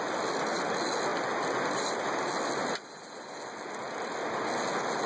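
Steady rush of river water running past a drift boat. It drops sharply about two and a half seconds in, then slowly builds back up.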